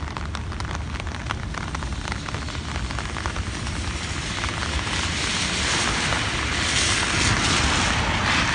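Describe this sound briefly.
Steady outdoor background noise with a constant low rumble and scattered faint ticks.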